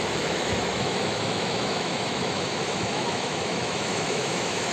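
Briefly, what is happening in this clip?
Ocean surf breaking offshore and washing up over a flat sandy beach, a steady rushing of water.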